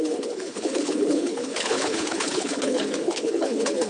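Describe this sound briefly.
A flock of domestic pigeons cooing continuously, many calls overlapping into a steady low warble, with a few short clicks now and then.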